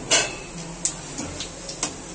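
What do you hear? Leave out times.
Steel spatula clicking and tapping against a steel kadai while whole spices are stirred in hot oil: about eight sharp, irregular clicks.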